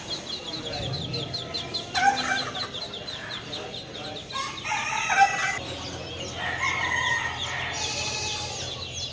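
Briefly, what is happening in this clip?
Chickens calling: a rooster crowing and hens clucking, over a fast, even run of high chirps.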